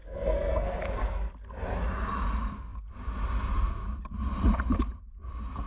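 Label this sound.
breathing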